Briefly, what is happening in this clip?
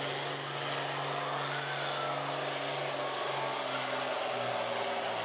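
John Deere farm-stock tractor's diesel engine running hard under full load while pulling a weight-transfer sled.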